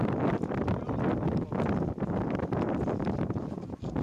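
Wind buffeting the microphone, a loud, gusty rumble with rapid uneven flutter.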